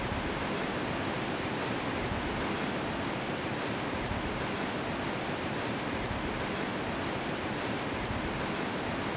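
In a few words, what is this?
water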